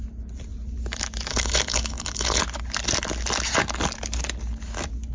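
Plastic foil wrapper of a trading-card pack being torn open and crinkled. The dense crackling starts about a second in and stops shortly before the end.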